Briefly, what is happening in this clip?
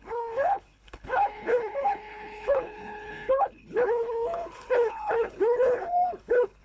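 Pack of hunting hounds baying and barking in rapid, overlapping barks and yelps at a wild boar held at bay.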